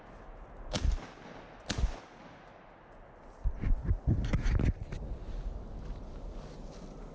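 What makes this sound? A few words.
shotgun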